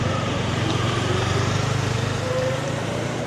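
Small motor-vehicle engine running along the street, its pitch rising over a couple of seconds as it speeds up, over steady road noise.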